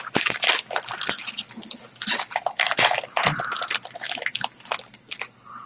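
Foil wrapper of a 2015 Bowman baseball card pack crinkling and crackling in irregular bursts as it is torn open and handled, stopping shortly before the end.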